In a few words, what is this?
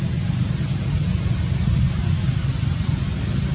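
engine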